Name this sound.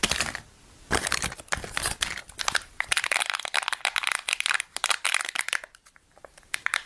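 foil wrapper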